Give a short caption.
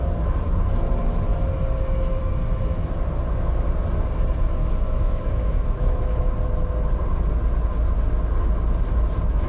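Alexander Dennis Enviro400 MMC diesel-hybrid double-decker bus heard from inside the lower deck while driving: a steady low rumble of road and drivetrain noise.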